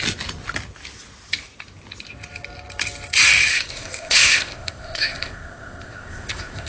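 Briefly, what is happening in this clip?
Small toy cars clicking and knocking as they are handled.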